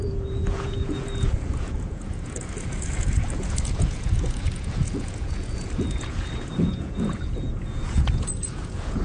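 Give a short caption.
Low steady hum of a bass boat's motor.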